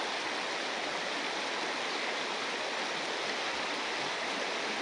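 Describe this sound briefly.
Waterfall and shallow river rapids rushing steadily: a constant, even roar of falling and tumbling water.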